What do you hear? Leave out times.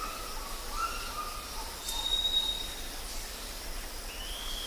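Forest ambience of several birds calling over a steady high insect hiss.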